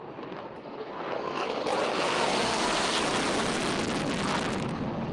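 F-16 fighter jet's engine on afterburner during its takeoff run and lift-off. A loud jet roar grows louder over the first two seconds, holds, then eases a little near the end.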